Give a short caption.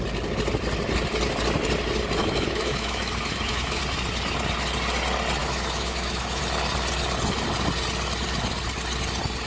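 Wright Whirlwind R-760-8 seven-cylinder radial engine of a 1929 Taperwing WACO biplane running steadily at idle, having just started. Its rapid, even firing carries on without a break.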